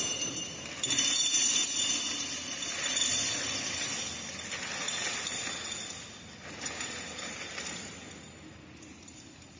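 Small hard pieces poured from a metal vessel into a glass vase, rattling and clinking against the glass, heard close up on a microphone. The pouring is steady for about six seconds, then thins out and dies away.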